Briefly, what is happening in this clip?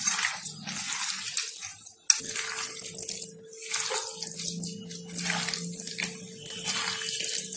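Cleaned anchovies being mixed by hand with a wet spice paste and flour in a bowl.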